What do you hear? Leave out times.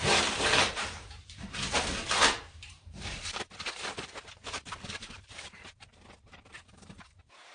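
Angle grinder with a wire brush scouring a wall, the scraping rising and falling in uneven bursts as the brush is pressed on and eased off, over the tool's steady motor hum.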